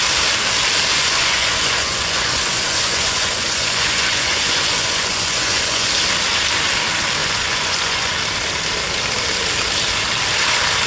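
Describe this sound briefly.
Chicken, onions and a soy and oyster sauce mixture sizzling steadily in a hot nonstick wok as it is stir-fried with a plastic spatula.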